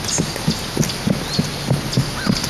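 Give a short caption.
Hoofbeats of a horse trotting on soft dirt and grass.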